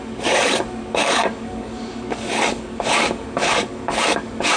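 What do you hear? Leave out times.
Hand abrasive strokes on wood: an abrasive tool rubbed back and forth along the edge of a small wooden box frame.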